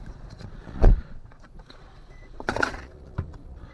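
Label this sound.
car door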